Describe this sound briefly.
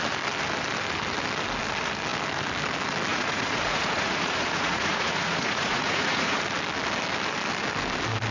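Heavy rain falling, a steady hiss.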